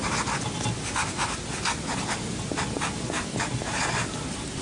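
Black marker writing on a sheet of paper: a faint, irregular run of short scratching strokes.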